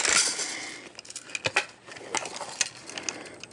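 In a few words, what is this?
BB gun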